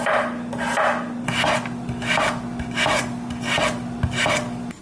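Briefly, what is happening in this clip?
Kitchen knife chopping on a cutting board.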